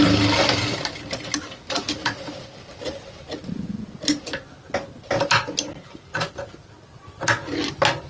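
Sewing machine running briefly and stopping within the first second, then scattered light clicks and taps of handling at the machine, the sharpest one about halfway through.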